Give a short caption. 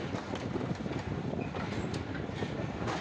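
Passenger train pulling out of a station, heard from on board: steady rumble of the coaches with wheels clacking irregularly over rail joints, growing louder as it gathers speed.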